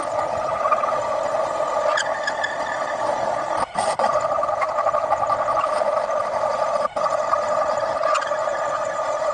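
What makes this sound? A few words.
lathe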